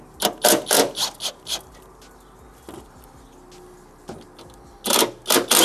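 Ratchet wrench clicking in two bursts as bolts are backed out of the firewall, the second burst near the end the louder.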